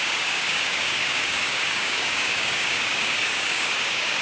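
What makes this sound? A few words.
hiss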